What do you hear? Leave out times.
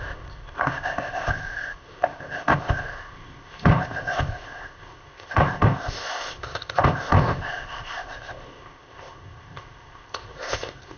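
Kitchen knife cutting on a wooden cutting board.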